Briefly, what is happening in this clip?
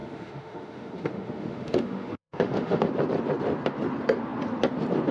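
Taps and knocks of dough being worked by hand and rolled out with a rolling pin on a steel worktop, over steady background noise.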